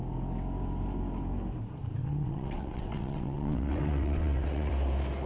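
Side-by-side UTV engine revving hard under load as it climbs a rocky hill. The pitch rises twice and is held at its highest and loudest about three and a half to four and a half seconds in, then drops off near the end.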